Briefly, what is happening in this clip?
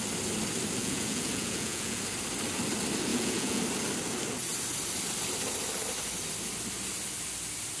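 Automatic gantry car wash at work: its rotating cloth brushes and water spray run over a car as a steady wash noise.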